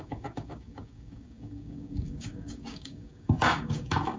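Marker pen writing on paper: a quick run of short scratchy strokes, then two louder scuffs near the end.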